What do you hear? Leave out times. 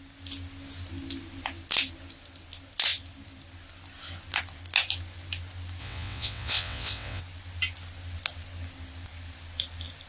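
Silicone dice mold being peeled and flexed off a cured green resin die: sharp crackles and snaps as the silicone pulls free of the resin.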